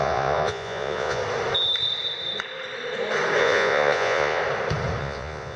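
Reverberant sports-hall noise during a pause in volleyball play: a blur of players moving and talking in the echoing gym, with a brief high steady tone about two seconds in.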